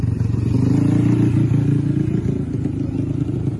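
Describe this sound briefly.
Vespa scooter engine revving hard.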